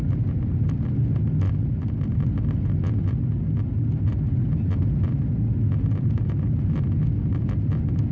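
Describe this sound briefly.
Steady low rumble of a Boeing 777-300's engines and rushing air, heard from inside the passenger cabin during the climb after takeoff.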